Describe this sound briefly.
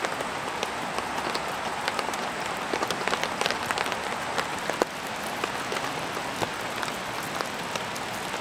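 Steady rain pattering, with many single drops ticking sharply over an even hiss of rainfall.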